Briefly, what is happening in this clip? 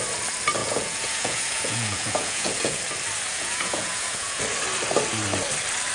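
Pumpkin pieces frying in oil in a metal pot with a steady sizzle, while a spoon stirs them, knocking and scraping against the pot at irregular moments.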